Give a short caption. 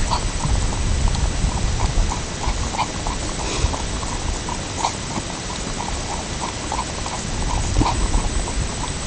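A dog lapping water from a plastic bowl, a long run of quick, regular laps.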